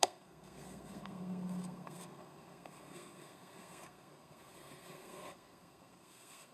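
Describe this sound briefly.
Metal putty knife scraping water-based wood putty into gouges on a wooden table leg.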